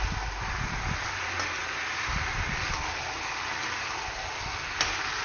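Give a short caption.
Parboiled chicken pieces sizzling in oil in a metal kadai while being stirred, a steady frying hiss with a few low thuds from the stirring.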